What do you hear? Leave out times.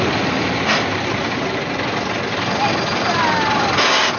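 An AEC six-wheel lorry's diesel engine running as it drives slowly past, with several short sharp hisses along the way, over people talking.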